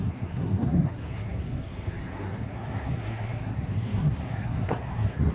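Wind rumbling on the microphone outdoors, with faint footsteps on grass as the camera is carried along, and a small click about four and a half seconds in.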